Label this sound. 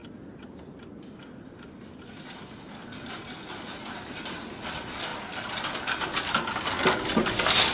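clock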